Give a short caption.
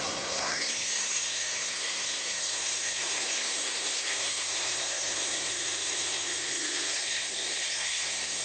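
Festool TSC 55 cordless track saw with a 48-tooth crosscut blade spinning up to a high whine and cutting along a 2-inch-thick honey locust slab, the blade biting steadily into the hard wood.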